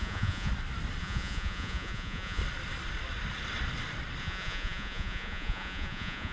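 Wind buffeting the microphone on a moving boat, over the steady rush of water churned up along the hull and in its wake.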